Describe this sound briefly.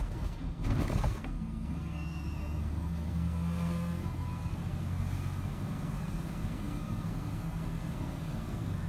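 Vehicle engine and road noise heard from inside the cab while driving, a steady low hum.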